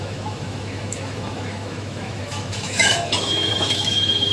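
Metal ladle clinking and scraping against the inside of a pressure cooker while keema is served out of it. A sharp clink comes about three seconds in, followed by a high, steady squeal for a little over a second.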